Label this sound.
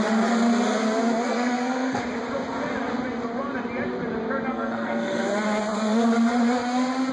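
race car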